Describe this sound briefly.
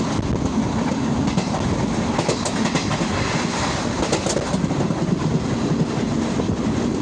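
Passenger train running at speed, heard from inside a carriage: a steady rumble of wheels on the track with scattered clacks over rail joints.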